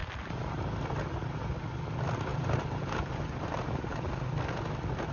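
Motorcycle engine running steadily while riding, with wind noise on the microphone; the low engine drone gets louder about half a second in.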